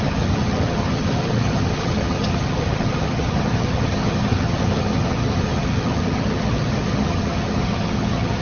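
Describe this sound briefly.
Steady low mechanical hum with several constant tones.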